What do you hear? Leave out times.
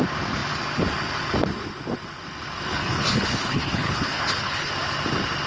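Heavy tow truck's diesel engine idling steadily.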